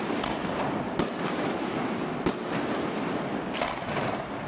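Aerial firework shells bursting in a display, five sharp bangs spaced roughly a second apart over a steady background rumble of noise.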